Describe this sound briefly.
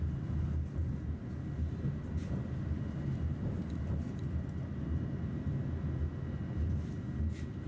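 Tatra T3 tram (MTTE modernisation) heard from inside the passenger cabin while running along the track: a steady low rumble with many short knocks and clicks throughout, and a faint steady high whine that comes and goes.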